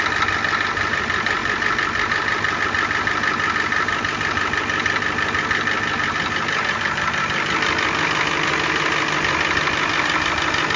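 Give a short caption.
A 1991 Navistar bus's diesel engine idling steadily soon after a cold start. It has an exhaust leak at the front of the manifold.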